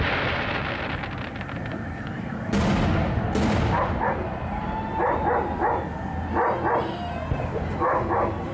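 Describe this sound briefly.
Fireworks going off.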